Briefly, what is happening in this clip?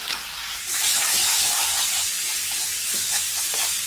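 Mashed banana sizzling in hot ghee and roasted semolina in a frying pan as it is stirred in with a wooden spatula, with a few light scrapes of the spatula.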